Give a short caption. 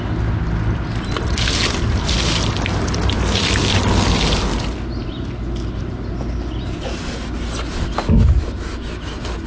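Handling and scraping noises as the wet window air-conditioner chassis is worked on its wooden blocks.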